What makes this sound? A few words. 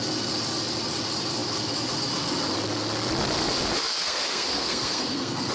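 car engine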